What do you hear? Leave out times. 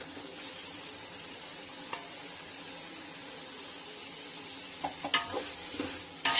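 A metal spoon stirring coriander and mint leaves into sizzling onions and masala in a metal pot, clinking and scraping against the pot at irregular intervals over a steady sizzle.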